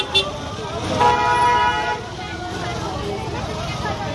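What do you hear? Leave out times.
Chatter of a crowd of people.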